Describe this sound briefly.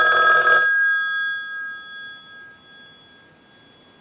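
ITT 554 rotary dial wall telephone's bell ringing on a ring cycle from a telephone analyzer, as for an incoming call.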